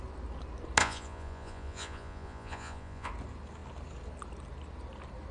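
Metal spoon clinking and scraping against a white serving tray while cutting rasabali in thickened milk: a handful of sharp clicks, the loudest about a second in.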